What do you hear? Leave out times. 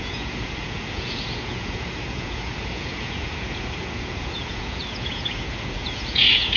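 Many small birds chirping and twittering in the bush, with a few louder calls.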